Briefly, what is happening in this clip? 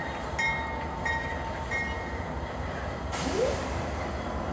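GE AC4400CW diesel locomotive rumbling as it rolls slowly past.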